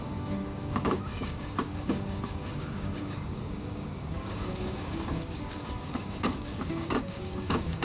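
Small dried anchovies being dry-roasted and stirred in a hot nonstick wok with a silicone spatula. A steady stirring sizzle runs under it, broken by several sharp scrapes or taps of the spatula on the pan. The loudest comes about a second in and another about two-thirds of the way through.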